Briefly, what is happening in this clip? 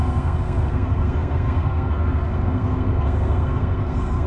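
Class 59 locomotive's EMD two-stroke V16 diesel running steadily under load, hauling a heavy aggregates train uphill, heard from the cab over the running of the train on the track.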